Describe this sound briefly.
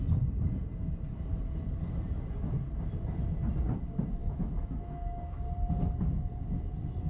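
Commuter train running along the track, heard from inside the carriage: a steady rumble with scattered clicks from the rails and a faint whine that slowly rises in pitch.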